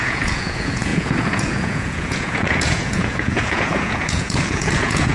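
Many fireworks and firecrackers going off at once: a continuous, irregular scatter of sharp bangs and crackles, some louder than others, over a constant din.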